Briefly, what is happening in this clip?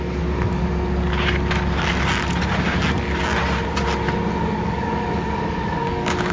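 Von Roll double chairlift's machinery humming steadily at the loading station.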